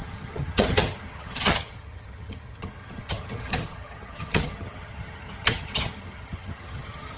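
Sharp clicks and clacks of a smart door lock's latch and bolt being worked by hand, several in a row, some in quick pairs. The bolt still catches in the door and is being reset.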